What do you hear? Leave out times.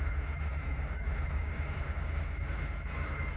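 A train passing close below.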